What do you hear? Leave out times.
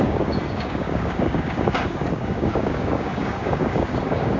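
Shantui DH17-C2 crawler bulldozer's diesel engine running under load as it pushes rock, a steady low rumble.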